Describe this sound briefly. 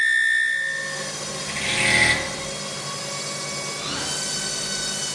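Haas CNC lathe boring soft jaws on the spinning chuck with a boring bar: a steady high-pitched whine while the tool cuts. The whine changes pitch and breaks off with short noisy bursts several times as the tool moves from pass to pass.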